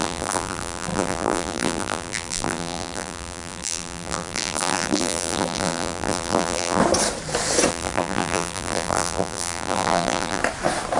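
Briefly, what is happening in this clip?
Snap-off utility knife slitting the seal stickers on a cardboard box: scattered scratches, taps and clicks.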